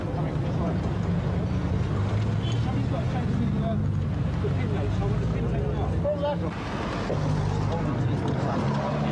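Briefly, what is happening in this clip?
A car engine running, its pitch rising and falling unevenly, with indistinct voices in the background.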